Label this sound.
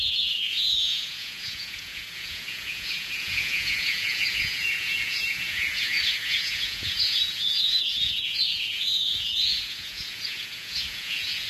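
birds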